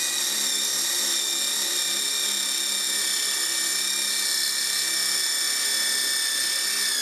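DeWalt XR cordless impact driver at top speed, driving an 8 mm multi-material hex-shank masonry bit into brick: a steady high motor whine that dips in pitch near the end. The bit goes through the brick easily.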